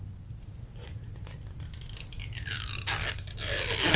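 Teeth gripping and pulling at the plastic seal of a slim brow pencil to get it open: a few faint ticks, then from about halfway a louder scraping noise that lasts about a second and a half.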